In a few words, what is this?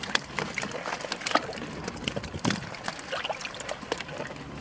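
mud sloshing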